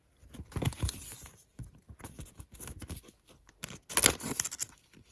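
A stack of baseball trading cards being handled: card stock rustling and sliding against card stock in several short bursts, loudest about four seconds in.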